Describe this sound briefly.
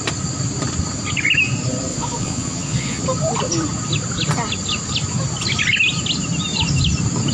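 Birds calling in a rural garden.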